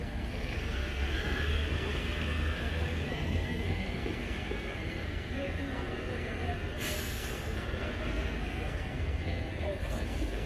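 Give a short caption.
London double-decker buses running in street traffic: a low engine rumble, with a whine that rises and falls several times as the buses pull away and slow.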